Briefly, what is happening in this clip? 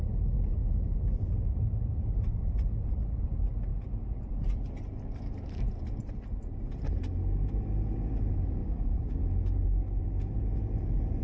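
Car cabin noise while driving slowly: a steady low rumble of engine and tyres on the road, with scattered light clicks and rattles.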